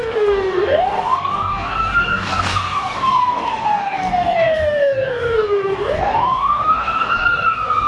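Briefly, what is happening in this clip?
Emergency vehicle siren wailing in a slow, repeating cycle: each sweep rises quickly in pitch.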